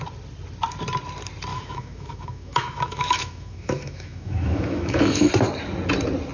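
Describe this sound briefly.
Kitchen handling noises at a microwave: sharp clicks and light clatter of a dish.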